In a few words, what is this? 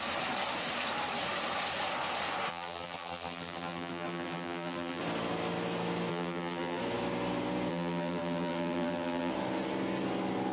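outboard motor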